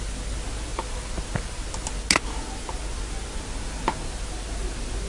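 A computer mouse clicking once, sharply, a little over two seconds in, with a few faint ticks before and after it, over a low steady hum.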